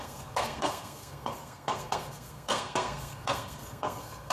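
Chalk writing on a chalkboard: about a dozen short, sharp taps and strokes at an irregular pace as letters are written by hand.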